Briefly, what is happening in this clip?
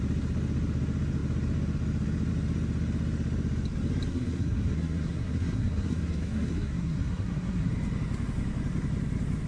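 Honda Africa Twin's parallel-twin engine under way.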